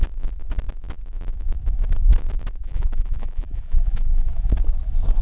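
Heavy low rumble of wind buffeting the camera microphone, with many small knocks from the handheld camera being moved.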